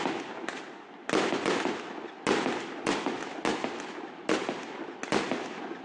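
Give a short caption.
Fireworks display.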